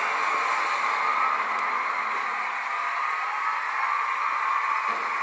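Studio audience cheering, a steady rushing haze of crowd noise heard through a television's speaker, just before the performance begins.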